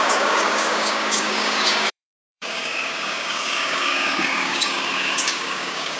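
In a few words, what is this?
ambient noise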